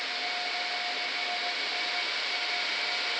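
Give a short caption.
SBB Cargo E474 (Siemens ES64F4) electric locomotive approaching slowly with a freight train: a steady hiss with two constant whining tones, growing gradually louder as it nears.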